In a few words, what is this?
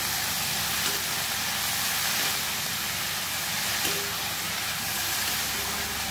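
frying food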